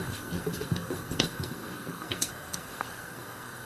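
Small, sharp clicks and ticks of a precision screwdriver turning a tiny screw into a plastic model part, the clearest about one and a half and two and a half seconds in, then quiet room noise.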